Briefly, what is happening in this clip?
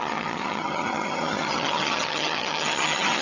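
A motor vehicle passing close by on the road.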